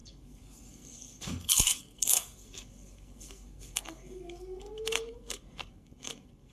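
Crunching of a dry air-fried keropok cracker being bitten and chewed, with the loudest bite about one and a half seconds in and smaller crackles after it. A brief hum of a voice comes in the middle.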